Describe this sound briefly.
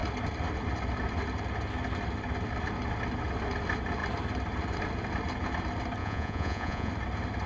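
Race car engine idling steadily, heard from the cockpit.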